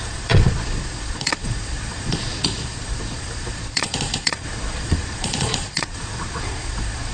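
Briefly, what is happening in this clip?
Computer mouse clicking.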